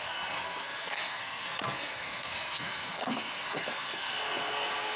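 Several short, sharp clicks and knocks, the loudest a little under two seconds in, as a Mercedes-Benz C-Class sedan's rear door is unlatched and swung open.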